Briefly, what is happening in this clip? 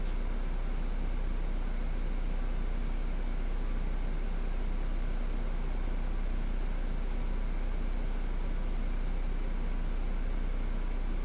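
Rear-mounted Volvo DH12E turbocharged six-cylinder diesel of a Volvo B12BLEA bus idling, heard from inside the passenger cabin as a steady, unchanging drone.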